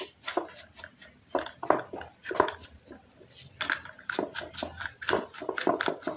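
Irregular clicks, taps and light clatter of hard plastic fan parts and small tools being handled on a workbench, several a second.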